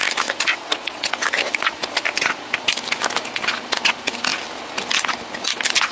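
Serving spoon scraping and knocking against a skillet and plastic meal-prep bowls as fried rice is scooped and portioned out: a steady run of irregular small clicks and scrapes.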